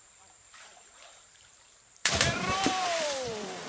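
A sudden loud noise about two seconds in, carrying a person's long yell that falls in pitch over about a second and a half and fades away.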